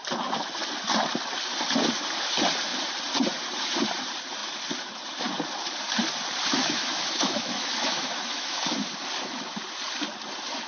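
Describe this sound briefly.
Friesian horses splashing in a shallow stream: irregular heavy splashes over the rush of the water.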